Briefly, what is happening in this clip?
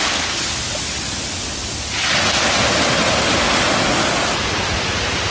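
Small waves breaking and washing up a sandy beach.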